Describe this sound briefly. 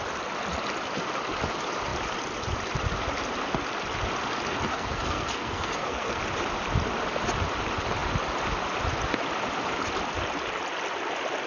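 Shallow rocky stream rushing over stones.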